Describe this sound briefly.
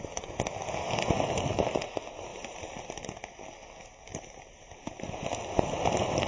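Styrofoam balls rustling and crackling inside a plastic bag as it is handled.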